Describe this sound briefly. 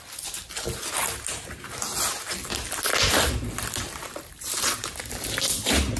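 Slime squeezed, folded and pressed by hand, giving a dense run of small clicks and pops.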